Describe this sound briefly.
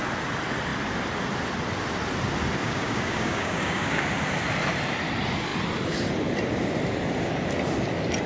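Steady wind rushing over the microphone, with choppy sea waves washing against a concrete breakwater.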